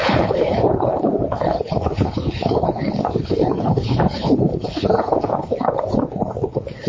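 Wind rushing and buffeting the microphone at the open door of a moving passenger train, a dense, gusty rumble that rises and falls constantly.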